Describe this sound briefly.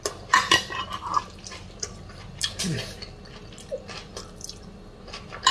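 A person chewing a mouthful of salad with the mouth near the microphone: soft crunching and wet mouth sounds, with scattered clicks and taps of a fork and dish.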